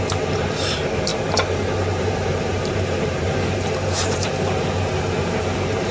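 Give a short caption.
Steady low hum of kitchen stove-top noise.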